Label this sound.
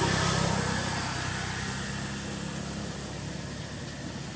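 vehicle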